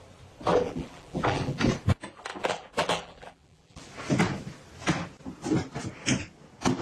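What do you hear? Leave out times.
Irregular clunks and clicks of handling a compact clothes dryer: its round door being opened and closed, and a plug pushed into a power strip.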